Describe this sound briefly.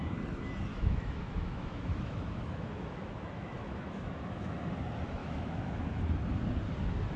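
Wind buffeting the microphone of a head-mounted camera, a steady low rumble.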